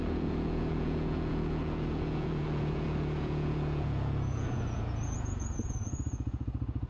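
CFMoto 450 ATV's single-cylinder engine running at a steady cruising pitch, then easing off about four seconds in, its note dropping to a slow, evenly pulsing beat as the quad slows.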